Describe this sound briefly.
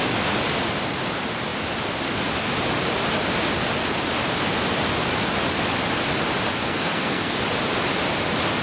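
Trümmelbach Falls, a glacier-fed waterfall, rushing through a narrow rock gorge: a loud, steady roar of water.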